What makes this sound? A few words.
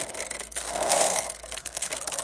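noise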